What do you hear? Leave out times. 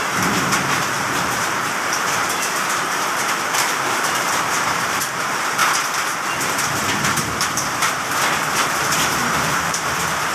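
Heavy rain pouring down steadily, with a dense scatter of sharp ticks from drops striking hard surfaces.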